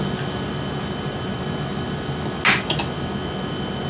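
A single sharp mouse-button click about two and a half seconds in, followed by a couple of fainter clicks, over a faint steady computer hum.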